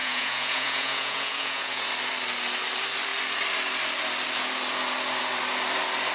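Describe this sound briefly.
Modified pulling tractor running at full throttle while it drags the weight sled down the track: a loud, steady, dense engine noise.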